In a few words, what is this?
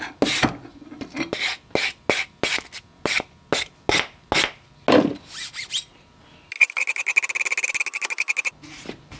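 file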